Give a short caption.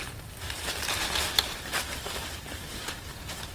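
Bare feet walking through tall grass and undergrowth, crunching dry leaves and brushing plant stems.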